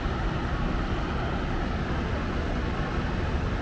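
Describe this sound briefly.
Distant road traffic heard from high above: a steady, low rumble with no single vehicle standing out.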